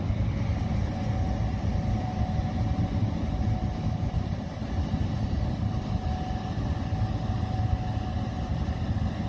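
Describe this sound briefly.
Gleaner S67 combine harvester running steadily while harvesting soybeans: a constant low engine drone with a faint steady whine above it.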